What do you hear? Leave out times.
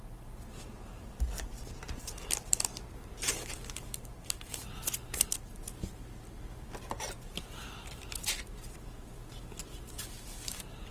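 Soft plastic card sleeve and rigid plastic top loader rustling, crinkling and scraping as a trading card is handled and slid in by hand: a string of irregular short scrapes and clicks.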